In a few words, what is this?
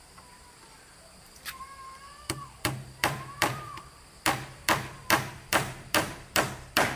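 hammer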